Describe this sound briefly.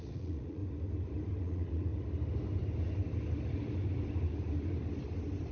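Diesel-hauled passenger train pulling slowly into the station.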